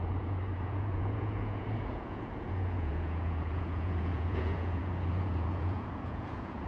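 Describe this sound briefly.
Diesel locomotive engine running out of sight.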